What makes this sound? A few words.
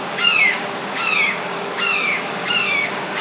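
hawk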